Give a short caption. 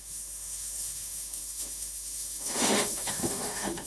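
Banana pancake batter sizzling in a small GreenPan mini nonstick pan, with a plastic rice paddle scraping and knocking against the pan as the batter is stirred and broken up. The sizzle swells and fades, under scattered knocks.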